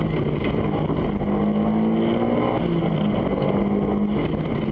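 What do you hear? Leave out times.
Subaru rally car's flat-four engine heard from inside the cabin on a hard hillclimb run, revs climbing under full acceleration and dropping back at each gear change, several times over, above steady road and drivetrain rumble.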